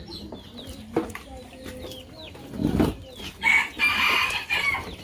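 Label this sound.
rooster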